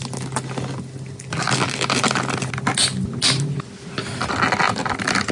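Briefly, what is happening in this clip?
Hands working wiring, plastic tubing and fittings on a motorcycle: irregular rustling and crinkling.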